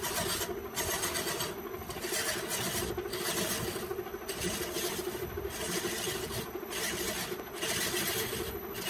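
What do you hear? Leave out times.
Wood lathe's electric motor running steadily while a hand-held turning tool cuts the spinning bamboo workpiece.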